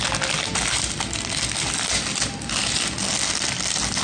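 Thin clear plastic zip bag crinkling as it is handled and opened by hand, with one sharp click about two seconds in.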